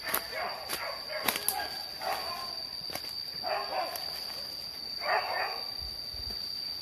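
Hunting dogs barking and yelping in several short bouts while they search for wild boar, with sharp snaps of twigs underfoot.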